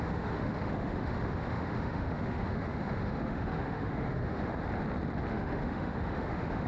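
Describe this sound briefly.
Steady rush of wind over the microphone of a keychain camera riding on a radio-controlled twin-boom pusher plane in flight, mixed with the noise of its pusher motor and propeller.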